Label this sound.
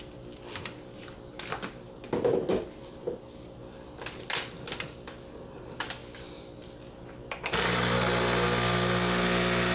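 espresso machine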